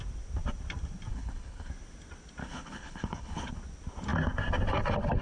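Knocks and rattles in a small metal rowboat over a low rumble of wind on the microphone, with a loud cluster of knocks about four seconds in.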